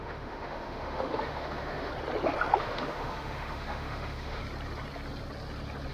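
Mountain bike tyres rolling through a shallow rocky stream: running water splashing and trickling around the wheels, over a steady low rumble.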